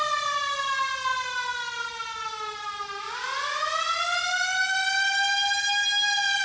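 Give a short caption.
Air-raid siren sounding the alert.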